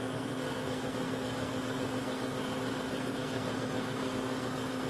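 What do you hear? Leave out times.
80% standard-efficiency gas furnace running in heating mode with its front panel off: the combustion inducer motor, lit burners and indoor blower fan all running together. It makes a constant, unchanging hum over even noise.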